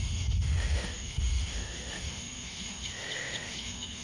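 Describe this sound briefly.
Steady high trill of crickets.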